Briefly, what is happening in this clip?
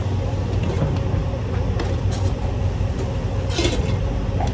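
Chopped onions being scraped off a cutting board into a pot of olive oil: steady scraping and rubbing, with a few light knocks.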